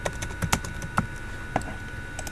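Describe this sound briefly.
Keystrokes on a computer keyboard typing a short phrase.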